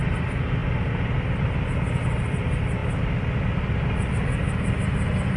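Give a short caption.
Heavy road-train truck's diesel engine running steadily with a low, even rumble.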